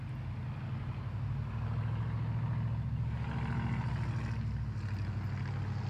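Road traffic at an intersection: cars and an SUV drive past close by over a steady low engine rumble, loudest as one passes about three and a half seconds in.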